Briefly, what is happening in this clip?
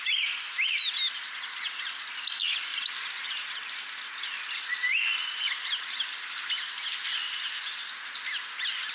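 Dawn chorus: several songbirds singing at once, with overlapping chirps and trills throughout, over a steady background hiss.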